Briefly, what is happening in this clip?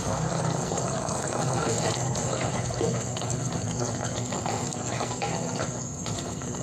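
Chicken curry simmering in an open pan: a steady bubbling with fine crackle and a couple of brief pops.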